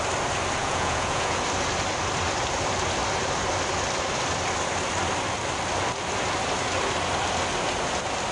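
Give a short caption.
Torrential rain falling steadily: a dense, even hiss of rain on roofs and the wet street.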